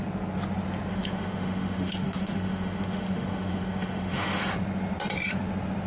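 Crisp fried fish being torn apart by hand and eaten, with scattered small clicks and a short crackly burst just before five and a half seconds in, over a steady low hum.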